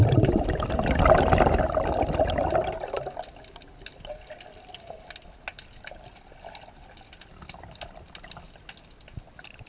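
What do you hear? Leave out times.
Water sloshing and bubbling around an underwater camera during snorkeling, in two loud spells.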